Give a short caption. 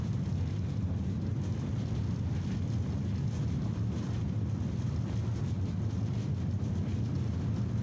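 Interior running noise of a 1992 KTM-5M3 (71-605) tram car under way.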